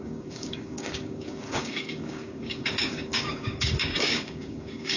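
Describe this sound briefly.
Metal tent poles clinking and knocking as they are handled and set down on gravel.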